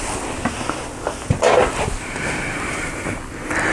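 Office chair seat being raised on its gas-lift cylinder: a few faint clicks from the height lever and mechanism, then one short, louder knock about one and a half seconds in, followed by a faint rustle.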